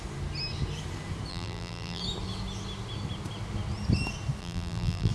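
Small birds chirping and calling again and again over a steady low rumble. A few dull knocks about three and a half seconds in, a golf iron striking the wet turf and mud.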